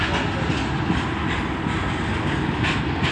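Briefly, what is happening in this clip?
Empty goods train's open hopper wagons rolling past close by: a steady rumble of steel wheels on rail, with a clickety-clack as the wheels pass over the rail joints.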